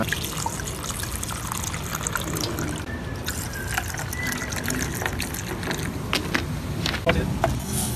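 Drinks being poured over crushed ice: liquid trickling and splashing into glasses from bottles, including cola from a plastic bottle, with a few light knocks.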